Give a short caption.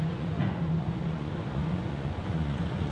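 Steady low engine drone from a berthed car ferry and the vans driving off its bow ramp onto the linkspan.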